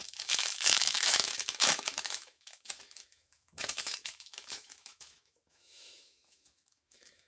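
Foil trading-card booster pack wrapper being torn open and crinkled: a loud crackling for about two and a half seconds, a second shorter crinkle about four seconds in, then faint rustling as the cards are handled.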